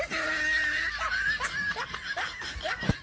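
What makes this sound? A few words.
rotary telephone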